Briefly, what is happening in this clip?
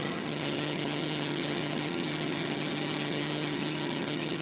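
Woodland Mills HM130MAX band sawmill running steadily: its gasoline engine under load while the band blade cuts lengthwise through a softwood cant.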